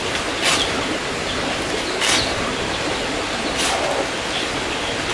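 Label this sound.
hoe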